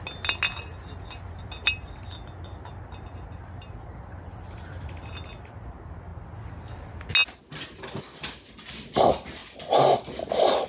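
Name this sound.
axe head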